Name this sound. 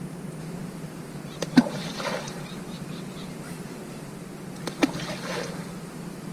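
splash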